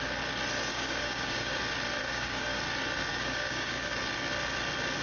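Vacuum pump and high-voltage discharge supply running steadily: an even whirring hiss with a high-pitched whine over it.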